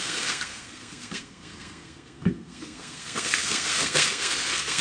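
Plastic bubble-wrap packing rustling and crinkling in bursts as a boxed CNC control unit is unwrapped and handled, with a single knock about two seconds in as the box is set down. The rustling cuts off abruptly near the end.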